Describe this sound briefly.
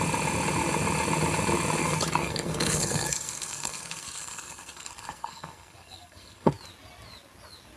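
Rewired three-wire table fan motor switched on and running with a steady electrical hum and whir.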